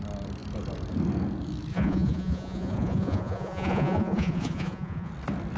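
BMX bike rolling over concrete, tyres running with a steady gritty noise. A single sharp knock of the bike hitting the ground comes about two seconds in, the loudest sound, and a few lighter clicks follow near the end.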